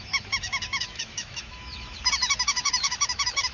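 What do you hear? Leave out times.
Waterfowl calling.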